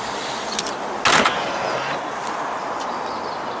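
Boot lid of a BMW 325i (E93) hard-top convertible being shut, a single solid thud about a second in.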